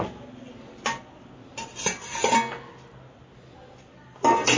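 Steel spoon scraping and clinking against a steel plate and into a plastic tub as pomegranate seeds are pushed off the plate, in a few short clatters, the loudest just before the end.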